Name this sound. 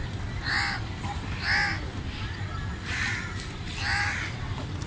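crow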